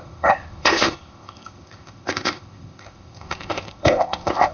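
Stainless steel camp cook pot, lid and nesting cup clicking and clinking as they are fitted together and the pot's folding handle is swung shut: a loud click about a second in, a couple of lighter taps in the middle, and a quick run of clicks near the end.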